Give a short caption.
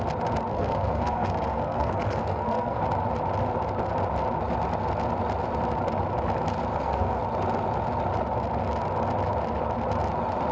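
Steady rush of wind over the microphone of a bike-mounted action camera, mixed with road bike tyres rolling on asphalt at riding speed.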